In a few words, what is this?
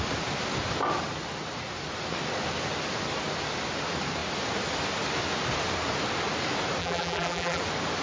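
electric drill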